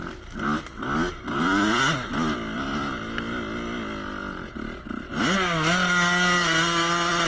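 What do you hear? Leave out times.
1986 Kawasaki KX125's two-stroke single-cylinder engine ridden hard. It revs in repeated loud bursts, its pitch climbing and falling back with each burst of throttle.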